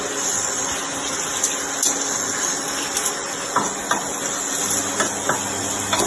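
Risotto rice sizzling in a steel pot as the white wine cooks off, with a wooden spoon knocking and scraping against the pot several times.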